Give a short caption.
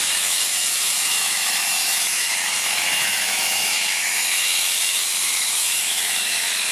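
Electric sheep-shearing handpiece running steadily with a thin high whine, its comb and cutter clipping through a sheep's fleece.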